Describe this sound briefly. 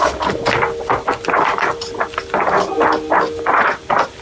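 Pages of a thick paperback book being turned by hand one after another.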